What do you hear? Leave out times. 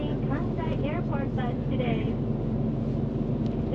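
Inside a moving airport limousine bus: steady engine drone and road noise.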